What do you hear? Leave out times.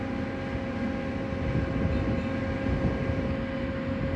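Cargo-ship crane machinery running steadily, a rumble with a constant hum of several tones, while working a clamshell grab that closes on bulk grain in the hold.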